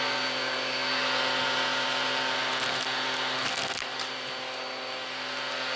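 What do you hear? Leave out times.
Vacuum cleaner motor running steadily while a hose with a brush attachment sucks up dust and small debris from a rug, with crackling as bits rattle up the hose.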